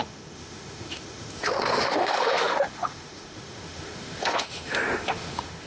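Water splashing as a hooked bass thrashes at the surface, one heavy splash lasting about a second some one and a half seconds in, then a few shorter splashes and knocks near the end.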